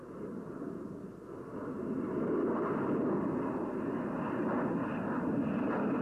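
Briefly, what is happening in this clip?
Jet engines of a Tupolev Tu-144 supersonic airliner at takeoff power.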